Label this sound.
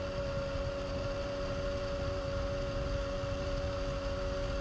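jet ski engine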